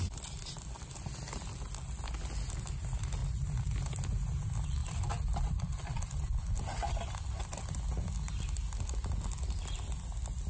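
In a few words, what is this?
wood fire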